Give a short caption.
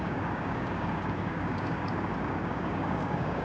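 Steady road noise from freeway and truck-stop traffic: a continuous, even rumble and hiss with no single vehicle standing out.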